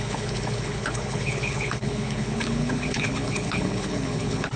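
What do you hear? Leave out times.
Scattered light metallic clicks and taps from a socket extension and hand tool working in the spark plug wells of a 3.5 V6, as new spark plugs are tightened. A low steady hum runs underneath.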